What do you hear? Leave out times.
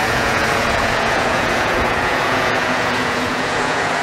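Small Bambino-class racing kart engines running around the track as a pack, their pitch rising and falling as they accelerate and brake, over a steady wash of background noise.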